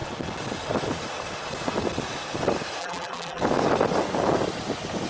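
Wind buffeting the microphone in uneven gusts, loudest from about three and a half seconds in for a second and a half.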